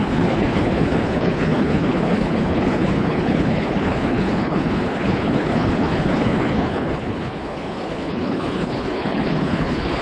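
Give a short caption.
Ocean surf washing onto a beach.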